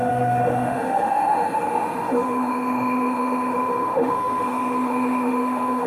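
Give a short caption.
ClearPath servo motors of a home-built egg-painting CNC machine whining steadily as they turn the egg and swing the marker through a pattern of arcs.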